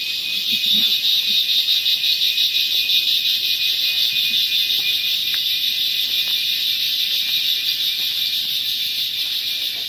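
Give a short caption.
Insect chorus.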